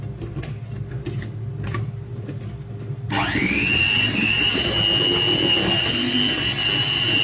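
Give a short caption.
Electric hand mixer beating thick batter in a stainless steel bowl.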